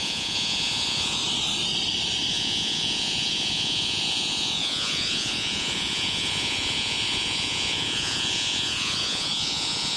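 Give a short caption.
Brazing torch burning steadily with a hiss on a copper refrigerant line joint, re-soldering it to fix a refrigerant leak.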